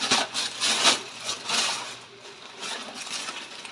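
Thin plastic shopping bags rustling and crinkling as they are handled, louder for the first couple of seconds and then quieter.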